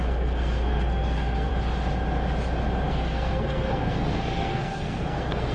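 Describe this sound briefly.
A fire engine's engine and pump running steadily to feed the hoses: a loud, even rumble with a constant whine over it.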